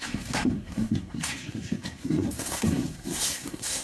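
Irregular footsteps and knocks, roughly two a second, as someone walks across paving with a phone in hand.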